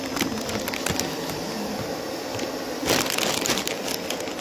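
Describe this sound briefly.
A hand-held electric hair dryer running steadily, drying long wet hair.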